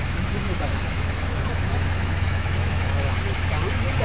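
A steady low hum like an idling engine, with faint voices talking in the background.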